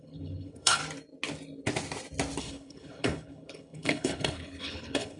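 Metal spoon clinking and scraping against a plastic bowl as sliced bitter melon and tomato are tossed with seasoning: irregular light clicks, with a longer scrape about two seconds in.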